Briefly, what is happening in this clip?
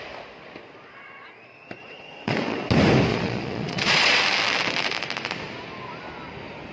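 5-inch aerial firework shell.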